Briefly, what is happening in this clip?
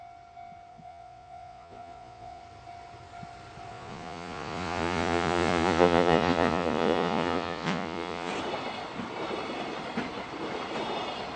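A level-crossing bell rings in a steady, rapid pulse.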